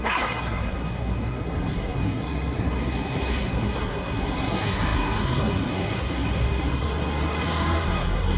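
City street traffic: a motor vehicle's engine rumbling as it passes, growing louder in the second half. A short, high pitched tone is heard once a little under half a second in.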